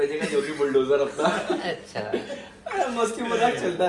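A group of men laughing and chuckling among bits of talk.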